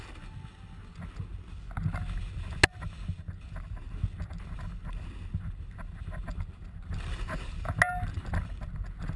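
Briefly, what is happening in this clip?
Snowboard riding through deep powder, heard on a pole-mounted GoPro: a steady rush of snow and air, with a couple of sharp knocks on the camera or pole.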